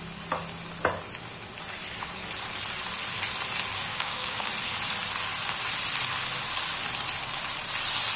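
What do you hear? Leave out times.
Chopped onions sizzling steadily in hot oil in a wok.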